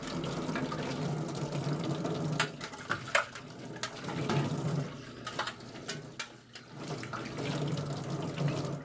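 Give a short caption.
Water running from a kitchen tap into the sink as shredded banana blossom is rinsed by hand.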